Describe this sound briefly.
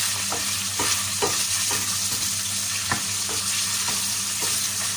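Beef chunks sizzling in butter in a stainless steel pan, stirred with a wooden spoon that knocks against the pan now and then over a steady frying hiss.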